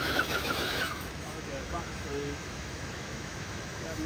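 Electric motor and drivetrain of a 1/10-scale RC rock crawler whining in a short burst during the first second, with its tires scrabbling on bare rock. Faint talking follows around the middle.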